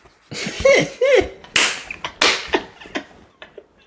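Short yelping cries, then two sharp cracks less than a second apart, followed by a few faint clicks.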